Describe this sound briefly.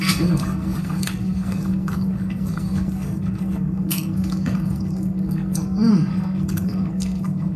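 Close-up mouth sounds of fried catfish being chewed, with scattered soft clicks of a fork and fingers on the plates, over a steady low hum.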